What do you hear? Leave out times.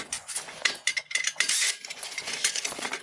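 A cordless drill-driver backing T20 Torx screws out of a plastic headlight housing: short runs of the motor among many sharp clicks and small metallic clinks from the bit, the screws and the plastic.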